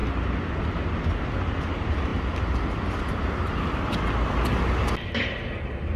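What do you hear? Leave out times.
Construction site noise.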